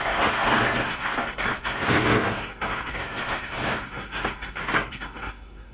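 Dry rustling and crackling close to the microphone, thinning out and stopping about five seconds in.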